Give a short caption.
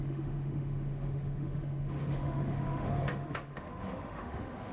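Škoda 15T low-floor tram in motion, heard from inside the car: a steady running hum and rumble of motors and wheels on the rails.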